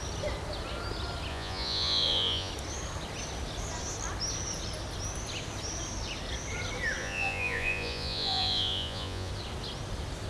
Kirchmöser Ost - village ambience
Kirchmöser, quiet village ambience heard in a garden, kids playing in a distance
(Sony PCM D50, Primo EM272)